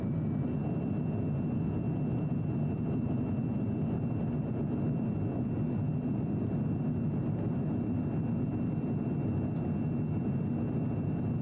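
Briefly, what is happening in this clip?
Airbus A350-900 cabin noise in flight.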